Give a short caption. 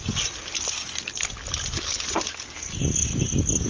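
Insects chirping steadily in a high, pulsing trill.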